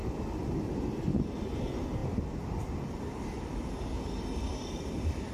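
Low-floor electric tram running past at close range: a steady low rumble of wheels on the rails, with a faint high whine over it.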